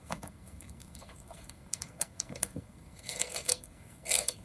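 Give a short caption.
Small scissors snipping the ends of a grosgrain ribbon: a series of faint, short snips and clicks.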